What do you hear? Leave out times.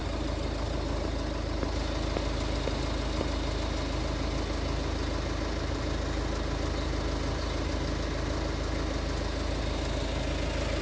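Steady low rumble of car engines idling in the queue at the closed crossing barriers, with a few faint knocks along the way.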